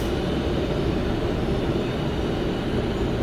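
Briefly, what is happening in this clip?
Korail Line 4 subway train heard from inside the car: a steady rumble of wheels and running gear as it runs along a station platform.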